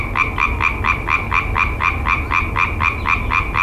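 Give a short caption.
Tree frog calling.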